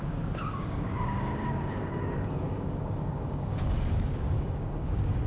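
A car driven hard, its engine running loud and low. A tyre squeal starts about half a second in, slides down in pitch and lasts a couple of seconds. About four seconds in comes a sudden burst of rough noise as the car swerves off the road onto dirt.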